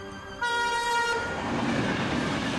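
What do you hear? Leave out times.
A train.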